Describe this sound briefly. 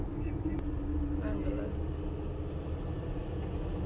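Steady low drone of road and engine noise inside a moving car's cabin.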